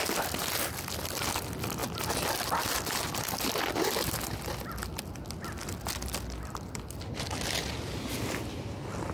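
Dry fallen leaves crackling and rustling right against the microphone, thick and loud for the first four seconds or so, then thinning to scattered quiet crackles.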